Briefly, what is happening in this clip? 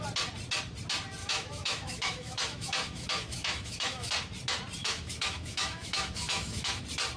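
Metal blade chopping diced heart meat on a flat iron griddle, in the steady rhythmic clatter that gives taka-tak its name.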